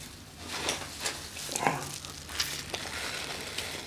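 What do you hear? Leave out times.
Sauce-coated shrimp shells cracking and being peeled apart by hand, in irregular crunches and snaps, with the crinkle of disposable plastic gloves.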